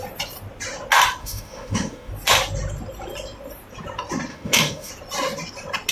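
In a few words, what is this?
steel plate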